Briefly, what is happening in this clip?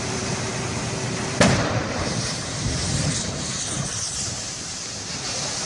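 A burning vehicle exploding.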